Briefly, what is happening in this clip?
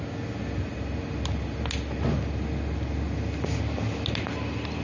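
Scattered light clicks and clinks.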